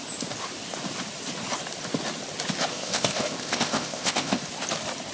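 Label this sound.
horse hooves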